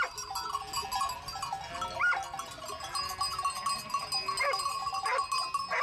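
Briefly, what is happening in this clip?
A large flock of sheep, with scattered bleats rising above a continual clanking and ringing of many bells.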